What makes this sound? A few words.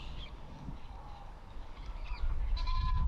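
goat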